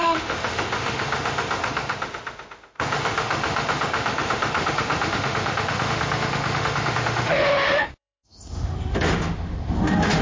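Steady chugging engine sound of a miniature tractor, about seven beats a second over a low hum, cut off briefly about three seconds in and again near the end. In the last couple of seconds come small clicks and knocks of hands handling the model trolley.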